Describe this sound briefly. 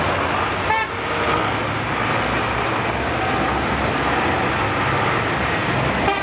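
City street traffic: running car engines with car horns tooting now and then.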